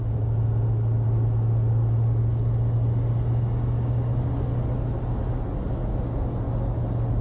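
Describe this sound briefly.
Cab interior of a Chevy crew cab dually with a Duramax diesel at highway speed: a steady low drone of engine, drivetrain and tyres that eases a little past the midpoint. The freshly rebuilt AAM 11.5-inch rear axle runs noise-free, with no gear whine.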